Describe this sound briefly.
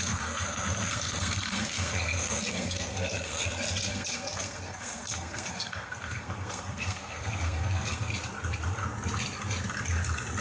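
Battery-powered plastic toy train running on plastic track: a steady motor hum with wheels rattling and clicking over the track joints.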